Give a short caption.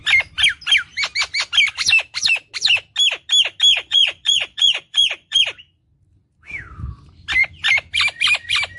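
Common myna calling.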